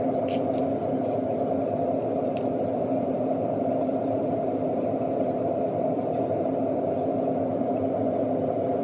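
Steady cabin noise inside a jet airliner on its descent: the engines and rushing air give an even rumble with a steady hum through it.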